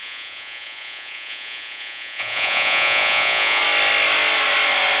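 Cheap cordless angle grinder cutting through a half-inch metal round bar with a thin cutting disc: the motor whines steadily under load amid the grinding noise, quieter at first, then much louder from about two and a half seconds in.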